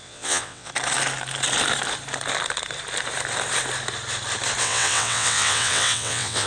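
Fine, dry planting medium being poured onto a bonsai ground bed to cover the soil surface, a continuous rustling hiss starting about half a second in, just after a sharp click. A steady low hum runs underneath.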